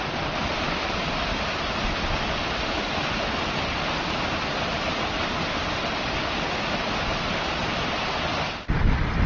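Small waterfall pouring and splashing into a pool: a steady, even rushing hiss. About a second before the end the sound changes to a smaller cascade with a louder, uneven low rumble.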